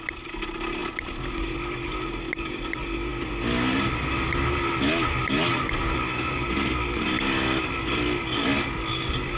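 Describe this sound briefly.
Dirt bike engine running on a rough singletrack trail, its pitch rising and falling with the throttle.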